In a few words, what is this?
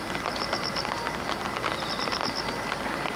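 chirping call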